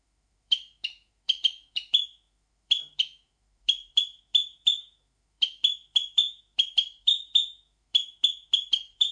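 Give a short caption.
Sparrows chirping.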